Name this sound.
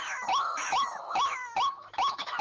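waterhen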